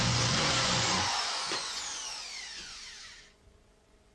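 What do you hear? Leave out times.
Corded electric drill boring a pilot hole into timber.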